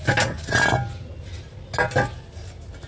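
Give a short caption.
A rusty square steel tube being handled and shifted on a concrete floor, with a rebar rod set into its drilled holes: irregular metal clinks and knocks, some ringing briefly.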